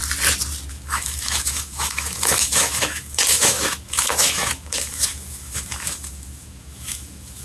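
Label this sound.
plastic pouch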